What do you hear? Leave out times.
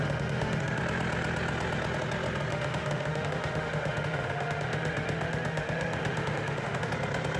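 Aprilia Red Rose Classic 125 motorcycle engine idling steadily, a fast even pulse from its chrome exhaust.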